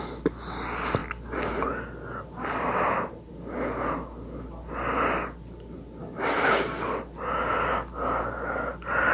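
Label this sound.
breathing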